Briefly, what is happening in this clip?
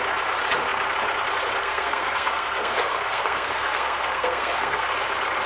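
Compressed-air blow gun hissing steadily as it blasts dust out of a clogged radiator core, with a few light ticks scattered through.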